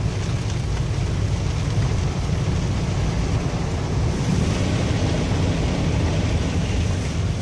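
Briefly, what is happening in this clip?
Heavy rain on a car's roof and windscreen over the low rumble of the moving car, heard inside the cabin.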